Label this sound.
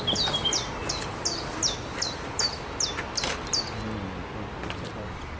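bird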